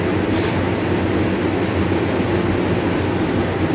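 Steady room noise from a running fan or air conditioner, with a brief faint hiss about half a second in.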